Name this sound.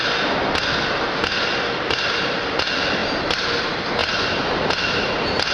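welding machine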